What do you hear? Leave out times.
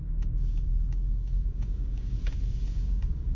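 Inside a moving car: a steady low rumble of engine and tyres on the road.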